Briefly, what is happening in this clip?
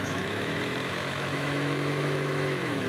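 Motor of a line-spooling machine running steadily, winding braided fishing line off a reel.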